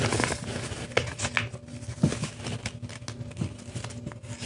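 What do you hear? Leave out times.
A sheet of paper being folded by hand: irregular rustling and crisp crackles as the paper is handled, folded over and its creases pressed down against the table.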